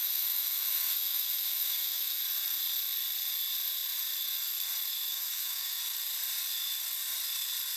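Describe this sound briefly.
Metal lathe boring out the bore of a cast aluminium blank with a boring bar: a steady cutting and machine noise with a thin, high whine and no bass.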